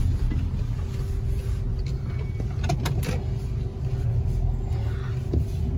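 Car cabin noise: the low, steady rumble of the engine and tyres of a car moving slowly, with a faint steady hum and two sharp clicks in quick succession about halfway through.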